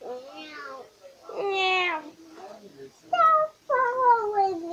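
A child's voice making wordless, drawn-out sung notes, about five of them, most falling in pitch, with the last one the longest.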